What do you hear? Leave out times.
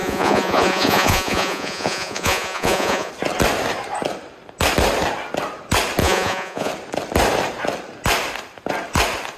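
LCM 25-shot firework cake firing: a long, rapid series of sharp bangs from shots launching and bursting, one after another.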